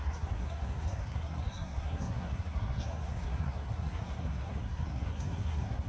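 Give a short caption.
Birds chirping with short, high, repeated calls over a steady low rumble.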